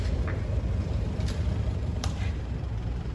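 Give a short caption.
Mitsubishi Pajero Sport's engine running as the SUV drives off.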